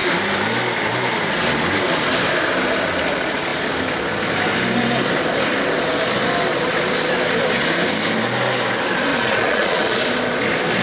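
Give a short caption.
Engine of a caged off-road 4x4 working under load, revving up and falling back again and again as it crawls up a steep dirt bank.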